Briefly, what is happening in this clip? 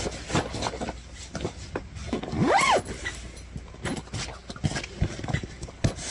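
Scattered rustling, scraping and clicking of things being handled.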